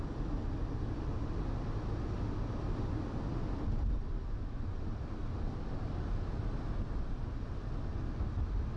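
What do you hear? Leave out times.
Steady engine and tyre-on-road drone heard inside a vehicle's cab at motorway speed.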